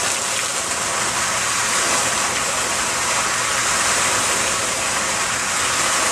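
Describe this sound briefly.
Garden fountain's water jets splashing steadily into its basin, a constant hiss.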